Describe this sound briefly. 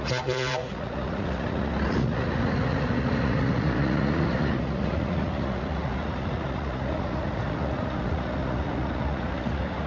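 Scania V8 trucks driving slowly past, engines running steadily.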